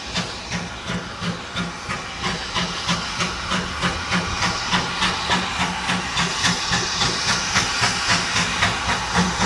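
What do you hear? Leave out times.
Steam tank locomotive pulling away with its coaches.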